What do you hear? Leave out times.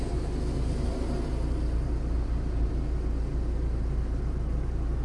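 Street traffic.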